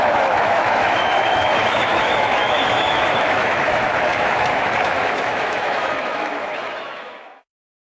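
Ice hockey crowd applauding in the arena, dying away over the last seconds and cutting off abruptly just before the end.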